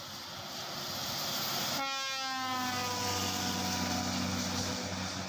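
Passenger coach bus passing at speed on a wet road, its tyre and engine noise swelling as it approaches. About one and a half seconds in it sounds a long multi-tone air horn whose pitch drops as the bus goes by.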